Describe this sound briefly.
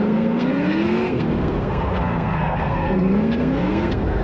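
Drift car's engine revving up and down over and over through a drift run, heard from inside the cockpit.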